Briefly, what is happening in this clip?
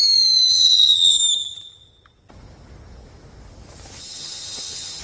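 Whistling ground firework.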